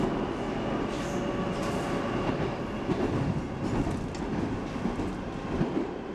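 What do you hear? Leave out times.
Inside a moving Moscow metro 81-740/741 'Rusich' car: running noise and wheels clattering over rail joints.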